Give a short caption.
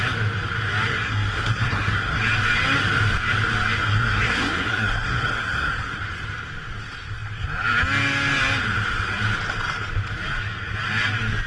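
Racing snowmobile's two-stroke engine heard from on board, revving up and down continuously as the sled is ridden around a snowcross track, with a few brief sharp dips in the engine note.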